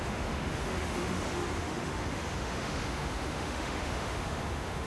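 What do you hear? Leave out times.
Steady city street traffic noise: an even wash of passing traffic with no distinct events.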